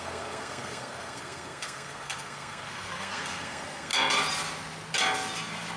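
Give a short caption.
Food sizzling on a flat-top griddle while metal spatulas scrape and lift grilled beef and peppers.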